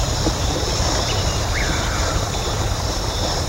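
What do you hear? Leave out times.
Wild ambience.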